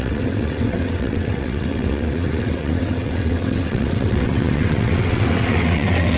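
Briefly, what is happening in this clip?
A car driving along a road, with steady low engine and road noise.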